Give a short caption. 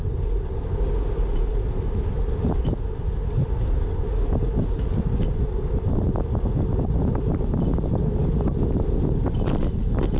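Wind buffeting the microphone and road noise from a bicycle ride.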